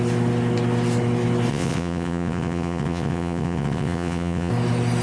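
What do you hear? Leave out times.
Steady low electrical hum with a constant pitch, unchanging throughout.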